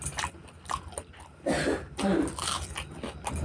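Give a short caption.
Close-up eating sounds: a man chewing mouthfuls of rice and spicy pork fry.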